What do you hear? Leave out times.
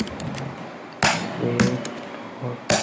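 Keystrokes on a computer keyboard.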